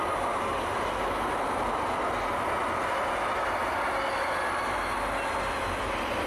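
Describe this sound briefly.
Intermodal freight train passing close by at speed.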